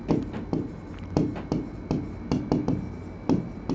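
Writing on a blackboard: an irregular run of short taps and scratches as the writing tip strikes and drags across the board, about a dozen strokes.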